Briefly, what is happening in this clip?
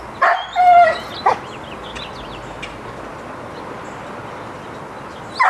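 Dog barking repeatedly in quick runs of two to four barks.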